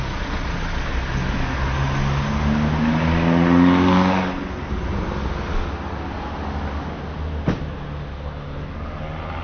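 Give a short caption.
Street traffic: a motor vehicle accelerates past.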